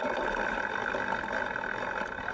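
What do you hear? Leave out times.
Cyclocross bike in motion heard close to the rear wheel: the chain, drivetrain and frame rattle over rough ground.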